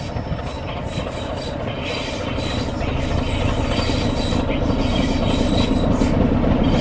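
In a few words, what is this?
train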